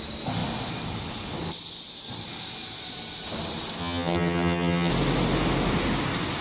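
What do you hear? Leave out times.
Concrete block palletizer line machinery running: chain conveyors and motors make a continuous mechanical rumble and metallic rolling noise, with a thin steady high whine throughout.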